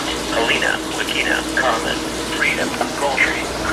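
A NOAA weather radio's voice reading a severe weather statement, thin and distant through the radio's small speaker, over a steady electrical hum.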